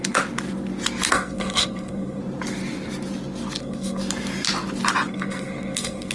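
Scattered sharp clicks and taps of small plastic toy pieces and packaging being handled on a tabletop, with a little rustling between them.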